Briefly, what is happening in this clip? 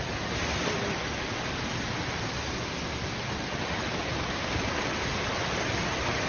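Floodwater rushing in a swollen mountain torrent thick with mud and debris.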